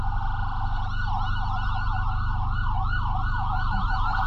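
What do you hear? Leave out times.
Supercharged four-cylinder engine of an R53 Mini Cooper S with a straight-piped exhaust, heard from inside the cabin: revs fall as the car slows.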